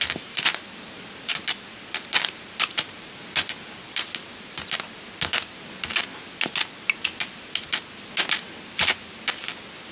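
Sharp, irregular clicks and snaps, roughly one or two a second. They come from a carbon rod, held in locking pliers on a simple DC welder, being dabbed against thin silicon-steel sheet to strike brief sparking arcs.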